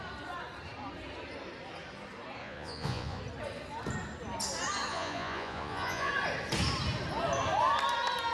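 Volleyball rally in a large gym: the ball is struck about four times, the hardest hits in the second half, echoing off the hall walls, with players' voices calling out throughout.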